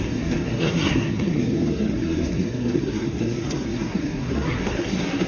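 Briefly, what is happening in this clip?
Freight train of gondola cars rolling past, a steady low rumble of steel wheels on rail.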